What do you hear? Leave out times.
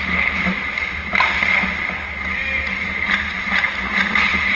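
Ice hockey rink sounds: skates scraping on the ice.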